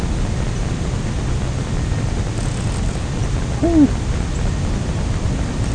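A steady low rumble with a faint hum in it, unbroken throughout.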